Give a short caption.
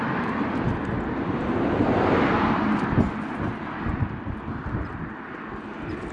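Passing vehicles.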